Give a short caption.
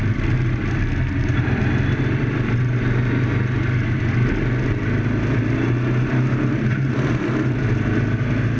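Citroën 2CV-class autocross car's air-cooled flat-twin engine running hard at high revs on a dirt track, heard from inside the car. It holds a fairly steady drone with brief dips and pickups as the driver lifts and accelerates through the corners.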